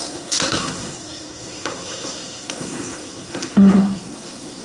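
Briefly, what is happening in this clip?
A metal screwdriver clicking and tapping on a washing machine's plastic top panel while prying off a screw cover and seating the tip in the screw.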